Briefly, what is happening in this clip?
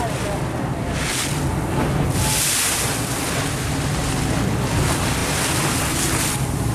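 Wind buffeting the microphone in gusts over the steady low hum of a boat's engine, with waves washing against the hull.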